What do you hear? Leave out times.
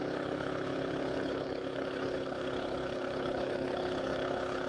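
11 hp Tecumseh mini bike engine, driving through a 30 series CVT, running at steady high revs while the bike rides along at speed.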